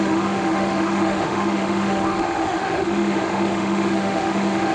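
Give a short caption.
Vitamix blender motor running steadily, whipping an oil, ginger and garlic dressing into an emulsion.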